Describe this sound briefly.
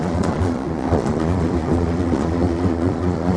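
Ganz UV tram heard from inside the car.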